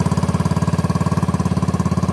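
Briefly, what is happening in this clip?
Engine of a custom American Sportworks Carbide 150cc dune buggy with a gutted exhaust, running at idle while it warms up after a cold start.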